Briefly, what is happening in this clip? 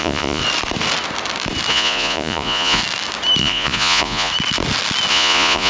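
Consumer aerial fireworks going off in rapid, overlapping volleys.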